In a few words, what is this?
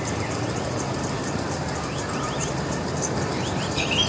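birds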